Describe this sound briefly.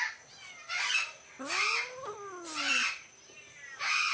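Cats calling while mating, an Asian leopard cat paired with a Bengal cat: short breathy calls repeated over and over.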